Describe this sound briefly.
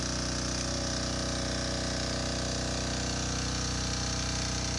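Yanmar L48AE single-cylinder air-cooled diesel engine running a generator steadily under electrical load.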